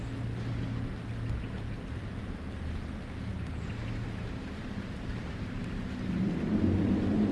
Walking Festival of Sound
13 October 2019
Abandoned playground. Water dripping from slide.